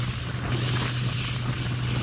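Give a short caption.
Boston Whaler motorboat underway: the engine's steady low drone, mixed with wind on the microphone and water rushing past the hull.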